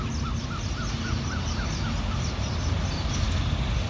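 A bird calling a quick run of short, arched whistled notes, about four a second, that fades out about halfway through, over a steady low outdoor rumble.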